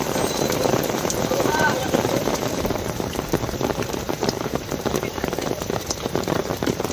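Steady rain falling on a waterlogged, puddled ground, a dense hiss full of fine drop clicks.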